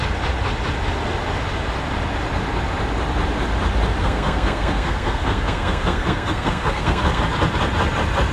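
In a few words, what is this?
steam locomotive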